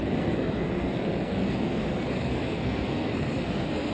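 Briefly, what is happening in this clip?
A de Havilland Tiger Moth's four-cylinder engine and propeller running in flight, mixed with heavy wind rush over the wing-mounted camera.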